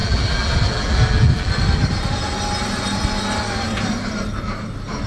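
Big Joe 24-volt electric pallet jack being driven across concrete: its electric drive motor whines steadily over the rumble of its wheels, easing off a little near the end.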